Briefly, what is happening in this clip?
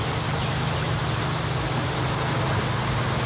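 Steady low hum under an even hiss of background noise.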